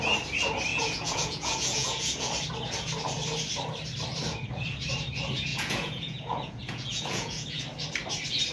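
Chickens clucking in series of short, quick repeated calls, several a second, with a steady low hum underneath.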